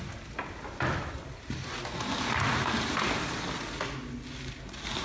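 About five light, sharp knocks and clicks over a faint background, the loudest two about two and two and a half seconds in.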